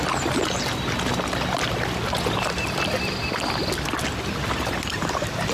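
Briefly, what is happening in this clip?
Lake water lapping and splashing lightly against a rocky shore: a soft hiss full of irregular small splashes and clicks. A few faint high chirps come now and then.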